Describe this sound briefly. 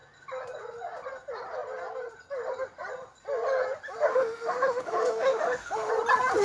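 Young Gascon hounds baying in quick, overlapping calls.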